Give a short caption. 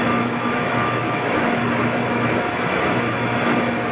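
Mycom industrial screw refrigeration compressor running steadily: a loud, constant machine drone with several steady hum tones.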